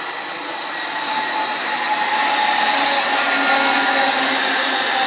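Kassel RegioTram tram-train passing close by, its wheels rolling on the rails with a steady whine over them; it grows louder to a peak mid-way and fades as it moves off near the end.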